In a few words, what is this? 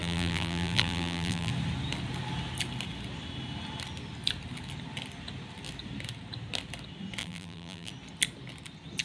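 rice bag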